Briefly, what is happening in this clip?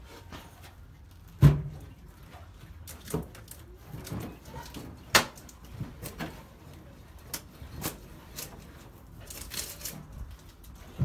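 Knocks and scrapes of a steel Volvo 240 fuel tank being jiggled loose from under the car.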